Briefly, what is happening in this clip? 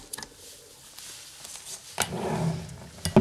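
Steel parts of an oil friction-test rig being handled as a lever arm is fitted and a weight plate is hung from it: irregular metal clicks, scrapes and clanks.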